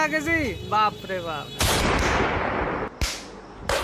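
A man's voice for a moment, then about two seconds in a sudden loud blast, like an explosion or gunshot effect, that dies away over about a second, followed by a single sharp crack.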